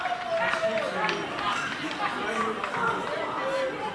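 Several voices of young footballers shouting and calling out just after a goal, one long held shout at the start and other calls overlapping after it.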